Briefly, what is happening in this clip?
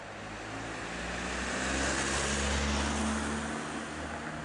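A car passing by on the street.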